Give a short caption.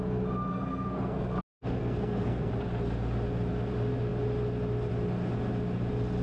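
Skid steer loader's diesel engine running steadily as it drives, heard from the operator's seat.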